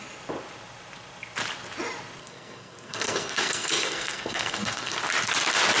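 Plastic pepperoni package crinkling and rustling as a hand reaches into it, starting about halfway through, after a few faint soft handling ticks.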